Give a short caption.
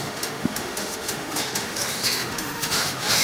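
Busy street ambience.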